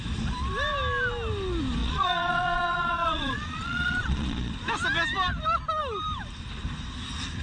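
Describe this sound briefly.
A wild mouse roller coaster car rumbling over its track, with heavy wind on the microphone. Over it the riders let out four long sliding whoops and cries.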